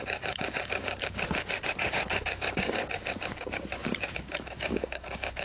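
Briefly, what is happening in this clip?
Hack Shack spirit box, a hacked radio sweeping continuously through stations.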